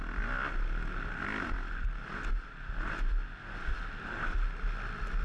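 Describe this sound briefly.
Motocross bike engine revving up and down as the rider accelerates and shifts around the track, recorded through a helmet camera, with wind buffeting the microphone and frequent sharp knocks from the bike hitting bumps and ruts.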